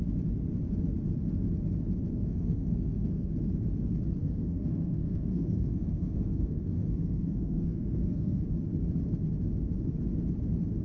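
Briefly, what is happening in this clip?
Cabin noise of a Boeing 737 MAX 9 during its takeoff roll: its CFM LEAP-1B engines at takeoff thrust and the wheels rolling on the runway make a steady, loud, low rumble.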